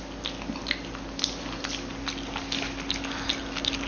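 Capuchin monkey chewing a mouthful of spaghetti, with wet lip-smacking clicks coming quickly and unevenly.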